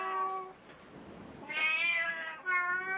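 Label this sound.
cat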